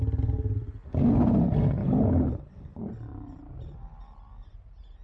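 Lions growling: a low pitched growl, then a loud harsh snarl from about a second in, lasting about a second and a half, and a short grunt near three seconds.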